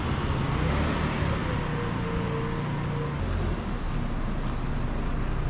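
Road traffic on a town street: cars passing, engines and tyres making a steady wash of noise with a low rumble.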